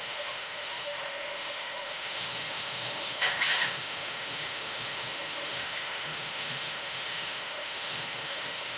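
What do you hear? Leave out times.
Coconut-milk curry sauce simmering in a frying pan.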